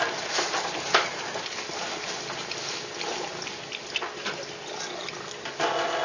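A thin stream of tap water runs from a kitchen faucet into a stainless-steel sink. A few small clicks and taps are scattered through it.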